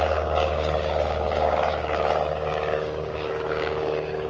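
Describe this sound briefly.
Cessna 172 single-engine piston airplane climbing out after takeoff: a steady engine and propeller drone that slowly fades as it pulls away.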